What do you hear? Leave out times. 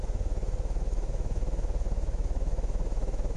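First-generation S.M.C. Laguna ceiling fan (1978) running: a steady motor hum with a low rumble of moving air.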